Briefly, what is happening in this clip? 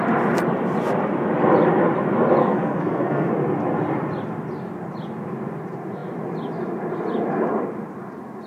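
Jet noise from the Frecce Tricolori's Aermacchi MB-339 jet trainers flying off into the distance.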